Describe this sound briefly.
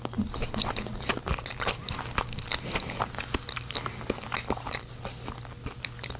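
Close-miked chewing of seasoned potatoes: biting and crunching with many quick, irregular mouth clicks, over a steady low hum.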